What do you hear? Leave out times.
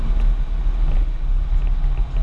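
Audi S4's engine running hard on a track lap, heard from inside the cabin under a constant heavy low rumble of road and wind noise. The engine note holds steady.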